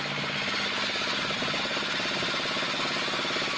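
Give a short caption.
Sawmill band saw cutting through a log, its stationary engine running with a fast, even knocking pulse under the steady hiss of the blade in the wood.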